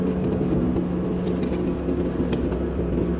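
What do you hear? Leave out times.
Car engine and road noise from a moving car.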